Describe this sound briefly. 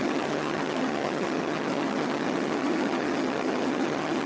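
New York City subway train of R62A cars on the 1 line rolling past the platform of an underground station, a steady loud rumble of wheels on rail.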